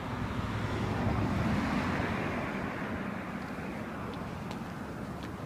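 A car passing by, its noise swelling to a peak about one and a half seconds in and then slowly fading, with a single sharp click just after the start.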